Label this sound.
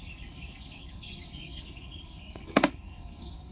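plastic parts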